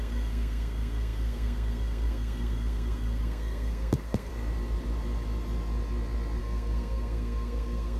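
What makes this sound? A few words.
machinery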